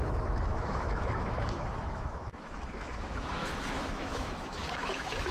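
Steady, soft rush of a shallow river's flowing water, with a few faint ticks.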